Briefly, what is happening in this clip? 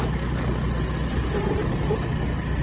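Motorbike engine running while riding, with wind and road rumble.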